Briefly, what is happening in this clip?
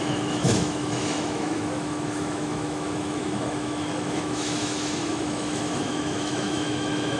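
A CT251 metro train departs a station. The door-closing beeps end.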